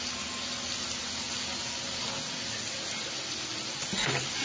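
Tomato masala frying in mustard oil in a metal kadai, a steady sizzle. A brief clatter comes about four seconds in.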